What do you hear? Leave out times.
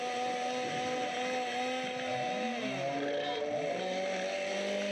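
Chainsaw engine revved again and again.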